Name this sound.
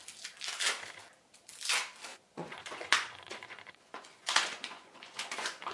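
plastic packaging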